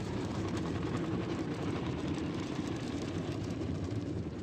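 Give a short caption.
Spinning foam brushes of a Sonny's tunnel car wash scrubbing over the car's body and windows, with water spray, heard from inside the cabin as a steady, dense wash noise.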